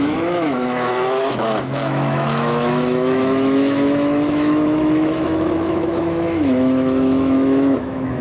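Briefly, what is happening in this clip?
BMW M performance cars accelerating hard, the engines revving up through the gears with sudden pitch drops at each shift.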